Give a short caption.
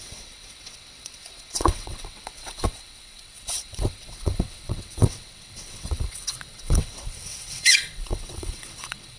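Fox terrier chewing and gnawing a rubber ball toy up close: irregular soft chomps and clicks.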